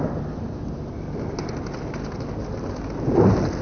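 Steady low rumbling noise from an open fire under a crucible, with one louder, rough burst about three and a half seconds in as the contents are poured into the mould.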